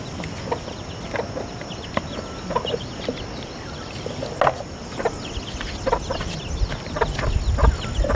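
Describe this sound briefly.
Chickens clucking now and then, with a steady faint high hiss and scattered short sharp sounds.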